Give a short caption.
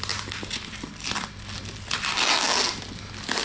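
Brown packing tape being peeled and torn off a cardboard parcel: crinkling and crackling.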